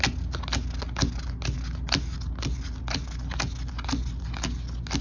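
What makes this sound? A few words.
playing cards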